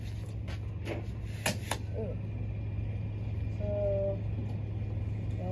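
A few sharp clicks, about a half and one and a half seconds in, from a metal tape measure as its hook is tried on the end of a wooden farm wagon and slips off. They sit over a steady low hum, with a brief vocal sound in the middle.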